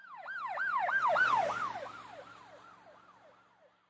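Emergency vehicle siren in a fast yelp, its pitch sweeping up and down about three to four times a second over a low steady hum. It swells up over the first second and a half, then fades away.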